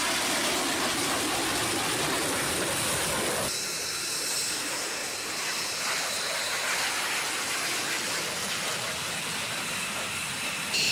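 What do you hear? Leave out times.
Fighter jet engines in a run of short clips with abrupt changes between them.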